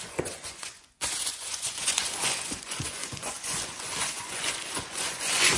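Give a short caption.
Cardboard box flaps being pulled open and bubble wrap crinkling as a wrapped stainless steel steamer is handled, with scattered light knocks and taps throughout.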